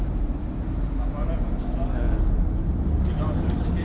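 Low, steady rumble of a passenger ferry's engines and churning water as it comes alongside the wharf, with faint voices in the background.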